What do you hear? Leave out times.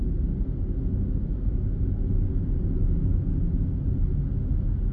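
Steady low rumble of a car's engine and tyres on the road, heard from inside the cabin.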